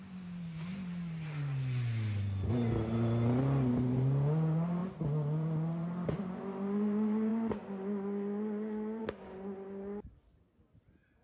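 A rally car's engine comes through loud, its revs falling as it slows, then climbing again as it accelerates away hard. Four sharp cracks break in as it pulls away, and the sound cuts off suddenly near the end.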